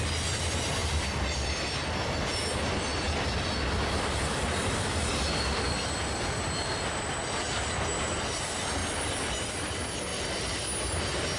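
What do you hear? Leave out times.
Loaded flatcars of a freight train rolling over a steel girder railroad bridge: a loud, steady rumble and clatter of wheels on rail.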